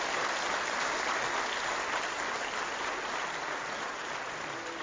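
Audience applauding, holding steady and easing off slightly; near the end a bowed string ensemble begins to play.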